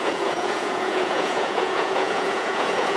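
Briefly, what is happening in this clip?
Keihan electric commuter train running through the station: a steady rumble of wheels on rail with clacking over rail joints and a whine whose pitch slowly shifts.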